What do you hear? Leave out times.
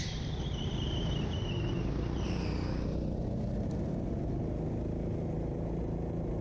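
Onboard sound of a go-kart racing on an indoor track: a loud, steady rumble of the kart running and air rushing past the camera.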